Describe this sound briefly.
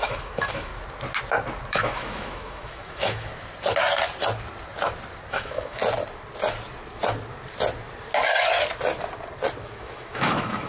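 Metal serving spoons knocking and scraping against a glass bowl and metal pots and trays while rice is dished out. There are many sharp clinks, with a few longer scrapes between them.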